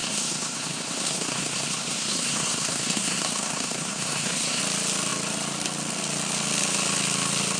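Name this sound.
lawn mower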